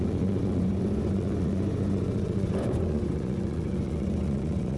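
Yamaha MT-07's parallel-twin engine idling steadily through a newly fitted handmade exhaust, with a single short click about halfway through.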